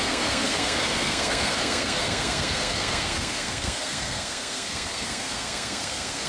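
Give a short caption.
Small waterfall pouring into a rock pool.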